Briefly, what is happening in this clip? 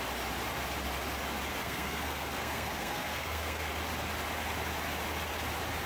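Heavy rain pouring steadily, a dense even hiss of drops on leaves and corrugated metal roofing.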